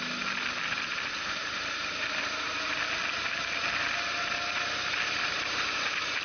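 BMW R 1100 boxer-twin engine running steadily at road speed, heard as an even mechanical whirr and chatter with no change in revs.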